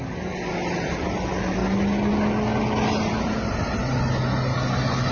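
A white motor coach driving past close by, its diesel engine humming steadily over road noise. It grows louder to a peak about one and a half to two and a half seconds in, then eases as the coach pulls away.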